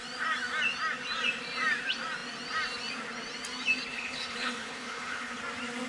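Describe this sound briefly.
Honey bees buzzing around a hive entrance, a steady low hum, with birds chirping and chattering throughout in quick runs of short calls.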